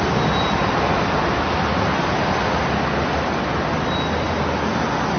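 Metro platform ambience: a steady low rumble under a wash of noise, with two brief faint high tones, about half a second in and again about three and a half seconds in.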